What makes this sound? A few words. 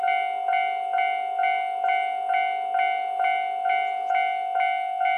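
crossing bell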